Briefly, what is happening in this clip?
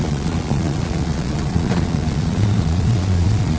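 Asphalt mixer unit running steadily while hot asphalt mix slides and scrapes down a steel chute into a wheelbarrow.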